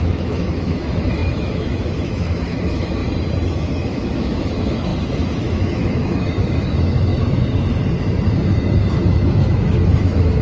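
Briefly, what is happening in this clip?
Double-stack intermodal freight train passing close by.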